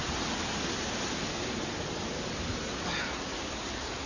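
Steady rushing noise of a waterfall's falling water.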